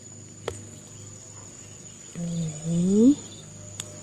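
Steady high-pitched insect trill. About two and a half seconds in comes a short voice-like call that rises in pitch, the loudest sound here, and there are two sharp clicks, one near the start and one near the end.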